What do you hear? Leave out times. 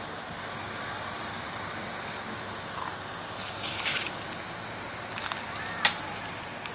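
Insects calling steadily: a high, fast and even pulsing.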